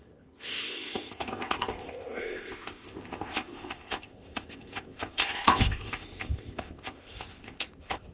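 Irregular metallic clicks and knocks from an engine sitting on a jack as it is shifted into place, with rustling about a second in and a heavy thump about six seconds in.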